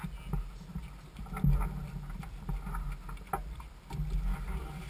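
Laser 4000 sailing dinghy rocking in the shallows at the water's edge, knocks carrying through the hull over a low rumble of water and wind; the loudest knock is about one and a half seconds in, another comes a couple of seconds later.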